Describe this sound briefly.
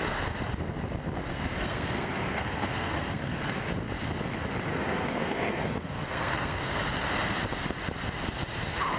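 Rushing air buffeting a skydiver's camera microphone: a loud, steady wind roar with no break.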